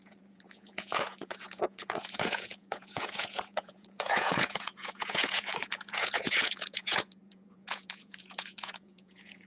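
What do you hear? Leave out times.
Foil trading-card pack wrappers and plastic card holders crinkling and crackling as packs are torn open and cards handled, in irregular bursts. A faint steady hum runs underneath.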